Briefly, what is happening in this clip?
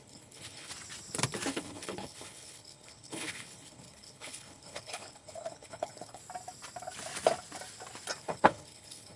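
Crickets and other insects trilling steadily, with repeated dry rustles and sharp tearing sounds as green husks are stripped from ears of fresh corn.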